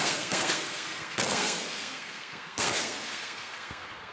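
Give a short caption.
Aerial firework bombs of a daytime diana salvo bursting overhead.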